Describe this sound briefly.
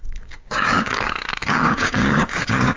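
Dog growling and barking.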